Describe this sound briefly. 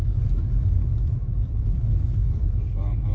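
Steady low rumble of a car's engine and tyres on a snow-covered road, heard from inside the moving car.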